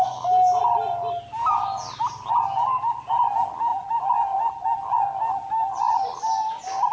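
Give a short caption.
Bangkok-type zebra dove (perkutut) cooing almost without pause.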